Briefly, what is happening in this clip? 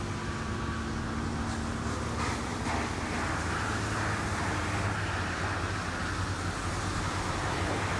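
Floodwater running across a road, with vehicles driving through it: a steady rush of water, with the hiss of tyres through the water and engine noise swelling and fading as they approach. A vehicle engine hum grows louder in the later part as a minibus draws near.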